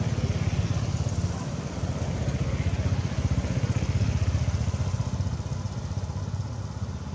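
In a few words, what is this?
engine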